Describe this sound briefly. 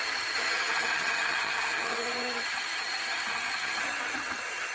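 Milwaukee battery-powered pruning chainsaw running steadily as it cuts down through a wooden fence rail at a joint.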